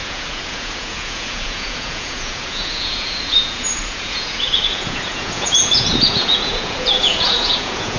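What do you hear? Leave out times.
Small birds chirping and calling over and over, in short high-pitched phrases, over steady outdoor background noise.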